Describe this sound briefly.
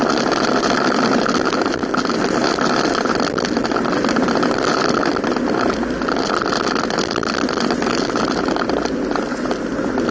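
Yamaha Cygnus X 125 cc scooter's single-cylinder engine running as it is ridden, with wind and road noise.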